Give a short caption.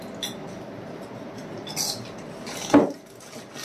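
Lay's potato chip packets crinkling and chips being crunched, with scattered clicks of glasses handled on a table over a faint steady hum.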